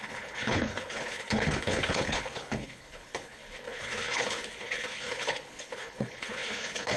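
Live crawfish clattering and sliding out of a plastic bucket into a pot of boiling water, their shells scraping and knocking in irregular bursts, with several louder knocks.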